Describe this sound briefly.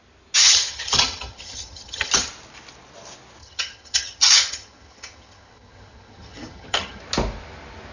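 Stiff paper being handled: a run of sharp crinkles and snaps as a large print sheet is smoothed and moved.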